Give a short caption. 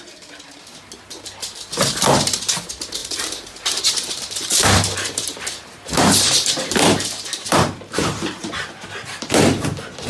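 West Highland White Terriers popping balloons: about twenty sharp bangs at irregular intervals, some in quick pairs, with softer rustling between them.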